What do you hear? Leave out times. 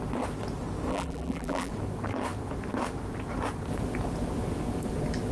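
Close-miked crunchy chewing of a mouthful of smoked duck salad with crisp raw cucumber and bell pepper strips.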